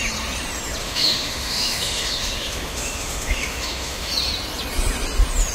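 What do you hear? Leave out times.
Several forest birds calling over a steady hiss of forest background.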